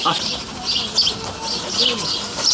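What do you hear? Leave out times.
Small songbirds chirping.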